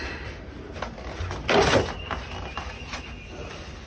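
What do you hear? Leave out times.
Irregular rustles and scrapes of a plastic sticker sheet being handled and cut.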